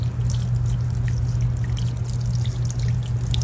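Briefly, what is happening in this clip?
Water being poured off the top of a tub of settled clay slurry, splashing and dripping onto the dirt in many quick small drops, over a steady low hum.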